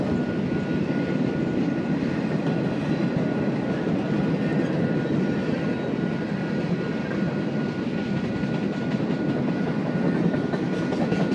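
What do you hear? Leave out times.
Freight train cars rolling past.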